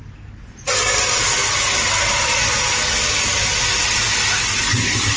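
A kitchen tap is turned on about half a second in, and its stream pours steadily into a stainless steel pot sitting in a stainless steel sink, filling the pot with water.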